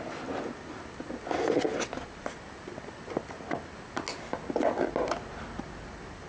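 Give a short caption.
Camera retail packaging being handled and opened: a cardboard sleeve and a clear plastic display case scrape and rustle in irregular spells, with a few sharp clicks.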